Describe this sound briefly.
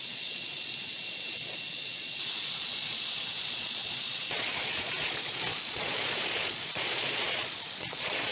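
Steady outdoor hiss with faint high steady tones.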